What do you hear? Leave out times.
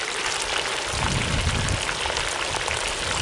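Chicken drumsticks deep-frying in a large wok of hot oil, a steady sizzling and bubbling hiss.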